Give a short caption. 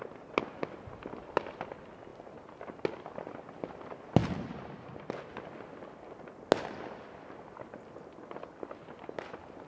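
Fireworks display: faint, irregular cracks and pops.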